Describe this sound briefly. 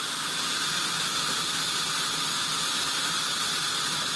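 Sawmill band saw running steadily as timber planks are fed through it, a loud continuous whine with a high hiss.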